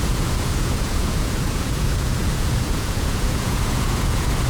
Unnamed Road, Malton, UK - if you go down to the woods ...
If you go down to the woods ... on a BTO one point tawny owl survey ... lavalier mics clipped to sandwich box ... wind through trees ... occasional passing vehicles ... pheasant calls early on ... not much else ...